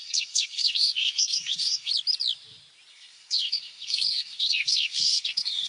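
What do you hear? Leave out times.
Songbirds singing, with rapid runs of high chirps that repeat without a break.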